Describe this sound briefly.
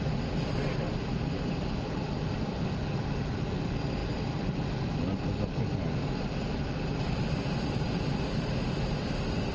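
Steady rush of air over the canopy of an ASH 25 sailplane on aerotow.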